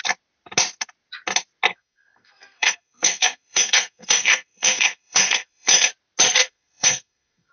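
Kitchen knife chopping on a cutting board: a string of sharp chops, a few scattered at first, then a steady run of about three a second from about two and a half seconds in.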